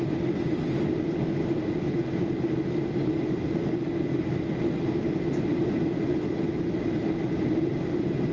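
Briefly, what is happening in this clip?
Cabin noise inside a Ryanair Boeing 737-8200 during descent: the steady rumble of its CFM LEAP-1B turbofan engines and the air rushing past the fuselage, with a faint steady high whine.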